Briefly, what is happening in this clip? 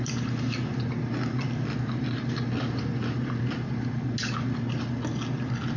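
Close-up chewing of fried chicken, with scattered short wet mouth clicks and smacks, over a steady low hum.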